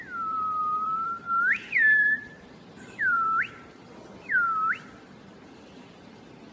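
Whistling: a long high tone that dips, rises sharply and levels off, then two short swooping whistles that dip and rise again.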